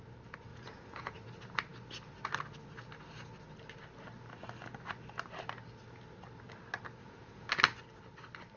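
Dog nudging and flipping the plastic lids of a treat puzzle toy with its nose: scattered light plastic clicks and taps, with a sharper clack about seven and a half seconds in. A brief voice-like sound follows about a second later.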